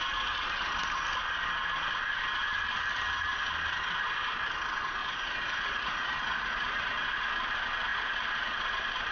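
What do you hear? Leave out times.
HO-scale model train running.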